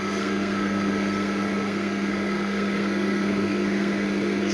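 Steady low electrical hum with an even background hiss, unchanging throughout: room tone.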